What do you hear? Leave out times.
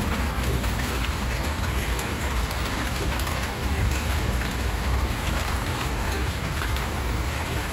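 Steady rain falling on broad monstera leaves, an even hiss with single drops ticking now and then, over a low steady rumble.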